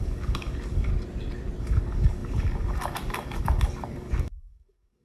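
A Pembroke Welsh corgi chewing, with irregular clicks and crunches; it cuts off suddenly near the end.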